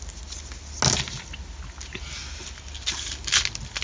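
Double-sided tape being handled and pulled from its roll, and a plastic page-protector sleeve crinkling under the hands, with a sharp tap about half a second in and a smaller one near the end.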